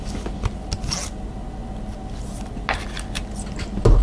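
Trading cards being handled: faint rustling and sliding, with a sharp click about three seconds in and two more close together near the end.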